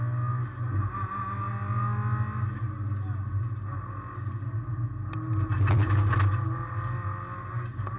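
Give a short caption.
Subaru Impreza WRX STI's turbocharged flat-four engine heard from inside the cabin.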